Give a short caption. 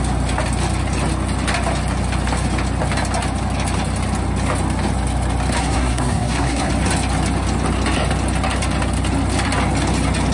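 DongFeng 244 mini tractor's three-cylinder diesel running under load, driving a rotary tiller through ploughed virgin ground, with many scattered knocks and clatters.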